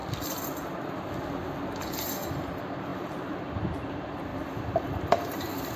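Dry-roasted whole spices (cumin and carom seeds, black peppercorns, black cardamom pods and cloves) sliding off a tray into a stainless steel grinder jar: a steady pattering rattle of seeds and pods on the metal, with a couple of sharper clicks near the end.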